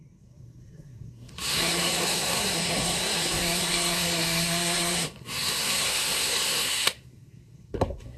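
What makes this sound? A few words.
cordless drill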